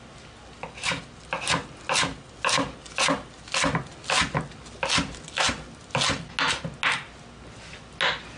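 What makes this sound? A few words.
knife chopping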